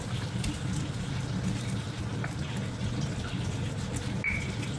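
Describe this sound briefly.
Stone pestle grinding chopped chilies in a stone mortar (ulekan and cobek), a steady wet crushing and scraping with soft clicks.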